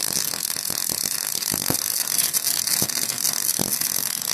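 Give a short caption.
Semi-automatic gas-shielded arc welding on a steel groove plate: the welding arc crackles and sizzles steadily.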